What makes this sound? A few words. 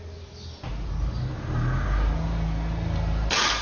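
air rifle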